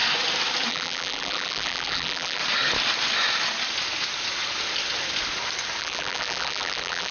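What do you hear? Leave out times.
Steady heavy rain falling.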